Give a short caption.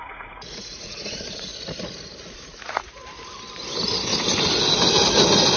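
Electric RC 6x6 crawler's motor and drivetrain running as its tyres scrabble and spin on loose dirt and stones.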